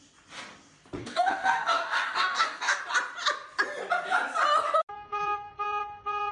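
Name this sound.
laughter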